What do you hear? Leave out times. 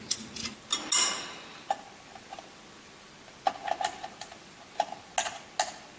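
Air bike display console and its mounting bracket being fitted by hand onto the handlebar stem.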